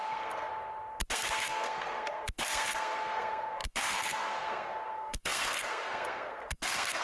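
A Marlin 1894 CST lever-action rifle chambered in .357 Magnum fired in quick succession: six shots about a second and a half apart, each trailing off in a long ringing echo.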